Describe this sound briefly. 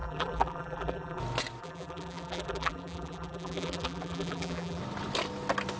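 Cabin noise of an Airbus A320 with IAE V2500 engines taxiing: a steady engine hum with frequent sharp clicks and rattles.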